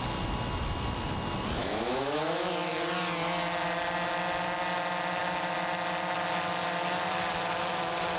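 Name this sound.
drone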